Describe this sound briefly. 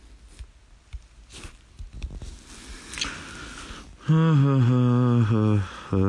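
A man humming a tune in a low voice, holding steady notes that step up and down in pitch.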